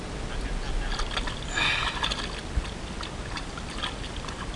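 A wooden oar in an oarlock strokes through lake water beside an aluminum rowboat, with swishing and splashing that is loudest about two seconds in. A single knock sounds just before three seconds in.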